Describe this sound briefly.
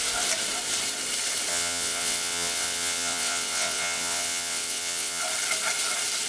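Chopped bacon sizzling steadily as it fries in a pot, stirred with wooden chopsticks.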